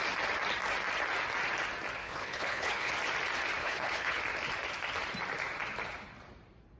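Audience applauding, a dense patter of many hands that fades out about six seconds in.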